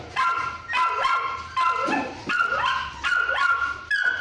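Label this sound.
dog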